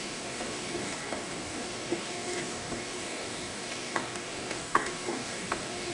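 Light, irregular clicks and taps of a glue spreader working against fluted wooden dowels as glue is spread over them, over a faint steady hiss. The sharpest taps come a little after the middle.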